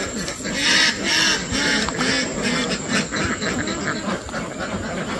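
Ducks quacking over and over in quick succession, with a brief stretch of splashing water between about a half and two and a half seconds in.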